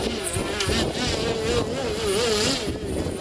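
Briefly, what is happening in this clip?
Radio-controlled Laser aerobatic model plane's motor and propeller holding it in a nose-up hover, a steady drone whose pitch wavers up and down as the throttle is worked to balance it.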